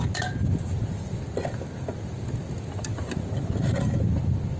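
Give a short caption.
Steel cooking pot and its metal lid being handled on a wooden table, giving a few separate sharp clinks.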